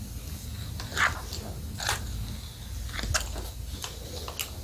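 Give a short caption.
Hair straightening iron pressing and gliding along sections of hair during the pressing stage of a magic straight: irregular crisp clicks and crackles of the plates and hair.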